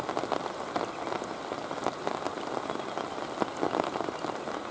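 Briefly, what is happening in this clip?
Steady rain falling on the river's surface: a dense, even hiss made of countless small drop impacts.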